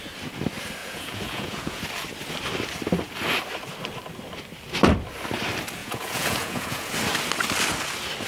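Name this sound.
gear handling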